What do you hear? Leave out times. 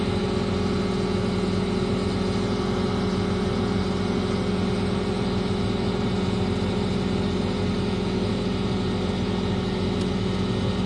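Sany STC800 truck crane's diesel engine running steadily, heard from inside the operator's cab while the crane hoists a load.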